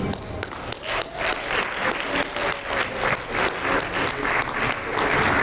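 Audience applauding, with one set of claps standing out sharply at about three a second; the crowd noise swells near the end.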